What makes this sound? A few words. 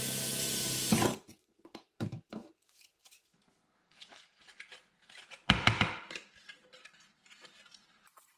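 power drill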